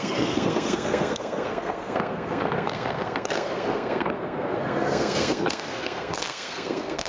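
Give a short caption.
Geisha Fireworks 'Sky Evil' firework cake going off.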